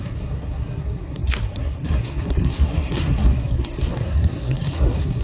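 Vehicle driving on a rough dirt track, heard from inside the cabin: a steady low rumble with scattered knocks and rattles.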